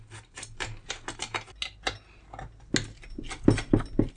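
A nut driver turning a small nut on the underside of a 1938 STC 830 valve radio chassis, making a quick run of metallic clicks that get louder about three seconds in as the nut holding an IF transformer cover is undone.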